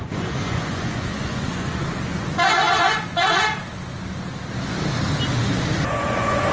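Tour bus engine and traffic noise, with two short blasts of a multi-tone bus horn about two and a half seconds in. Near the end a single horn note is held for over a second.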